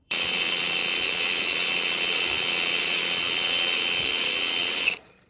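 Electric drill running steadily as its twist bit bores through a black steel bracket, then stopping abruptly about five seconds in.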